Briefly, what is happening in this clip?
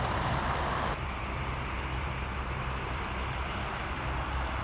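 Helicopter running nearby.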